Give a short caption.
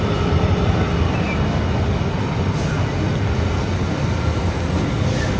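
Freightliner Class 66 diesel locomotive.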